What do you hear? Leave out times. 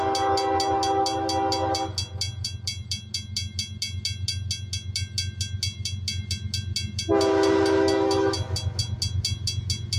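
Freight train's diesel locomotive sounding its horn in five blasts, the first and fourth long, as it approaches.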